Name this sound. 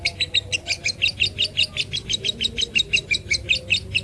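lovebird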